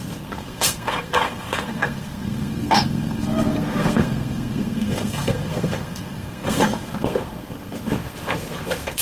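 Plastic bottles handled on a tabletop: caps unscrewed and opened on an empty water bottle and a bottle of white glue, giving scattered sharp clicks and knocks a second or two apart.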